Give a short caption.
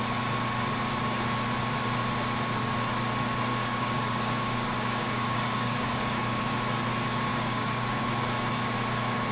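Steady hiss of a glassworking bench torch burning, with a constant low hum and a faint high steady tone underneath.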